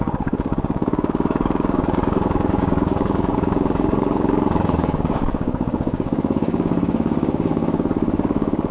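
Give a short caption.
Motor scooter engine running under way, its note shifting up and down several times as the speed changes.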